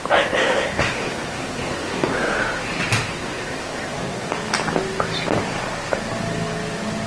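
Brief soft rustling of a duvet as a cat and a hand move on it, followed by a handful of sharp light clicks, the loudest one a little after the middle. Faint steady tones sound in the background.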